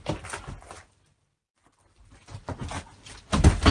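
Cardboard guitar shipping box being picked up and handled: scrapes, rustles and dull knocks. There is a brief break of dead silence about a second in, and the knocks grow louder near the end.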